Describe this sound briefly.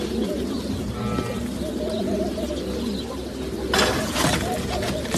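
Domestic pigeons cooing softly and continuously, a low wavering warble.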